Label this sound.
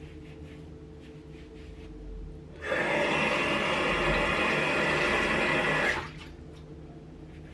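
water tap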